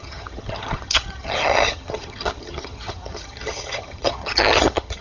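Close-miked eating of snail curry with rice by hand: snails sucked from their shells and chewed, with small wet mouth clicks. A longer sucking sound comes about one and a half seconds in, and a louder one near the end.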